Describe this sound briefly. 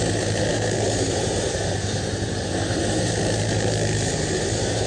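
ATV engine idling steadily close by.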